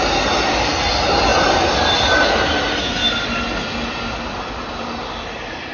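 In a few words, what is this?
train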